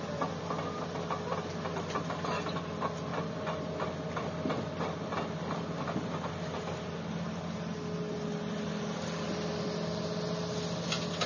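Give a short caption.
Diesel engine of a Hitachi hydraulic excavator running steadily as it works.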